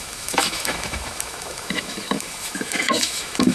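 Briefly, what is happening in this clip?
Knife chopping vegetables on a wooden cutting board.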